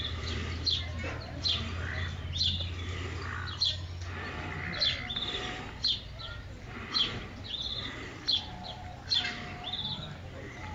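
A small bird calling over and over with a short, sharp, high chirp that drops in pitch, about once a second, over a low steady hum.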